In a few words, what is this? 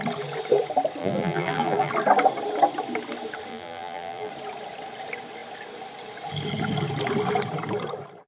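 underwater bubbles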